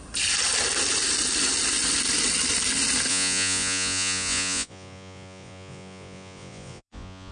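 Blended tomatoes hitting garlic frying in hot oil in a small pot: a loud sizzling hiss starts about half a second in, lasts about four seconds and cuts off suddenly, leaving a faint steady hiss.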